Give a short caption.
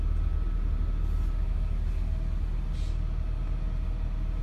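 Diesel pusher motorhome's rear-mounted diesel engine idling steadily, heard from inside the front cab as a low, even rumble.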